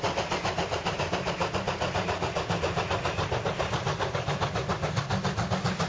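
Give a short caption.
Steam locomotive hauling a passenger train.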